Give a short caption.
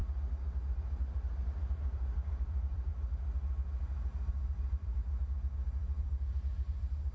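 Steady, heavy low rumble of a diesel locomotive engine running out of sight down the line.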